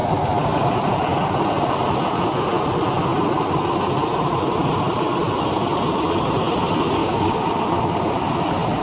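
Diesel bus engine idling steadily.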